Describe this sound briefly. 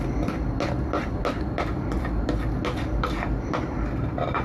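Glass mixing bowl and silicone spatula knocking and scraping as thick bread batter is scraped out into a loaf tin.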